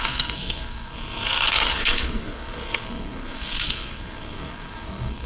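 Computer keyboard typing: three short bursts of key clicks, about two seconds apart, as a command is typed at a terminal prompt.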